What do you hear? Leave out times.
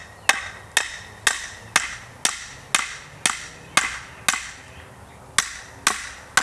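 Hammer pounding the top of a wooden gate post to drive it into soft garden soil.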